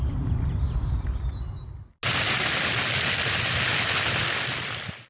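Fountain jets spraying and splashing into a pond: a steady loud rush of falling water that starts suddenly about two seconds in, after a quieter stretch of low rumble, and cuts off just before the end.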